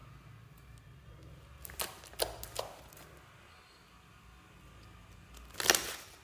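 Thick green slime being stretched and squeezed by hand, making sharp crackles and pops as air pockets in it burst: a few small ones about one and a half seconds in and a cluster of louder ones over the last two seconds.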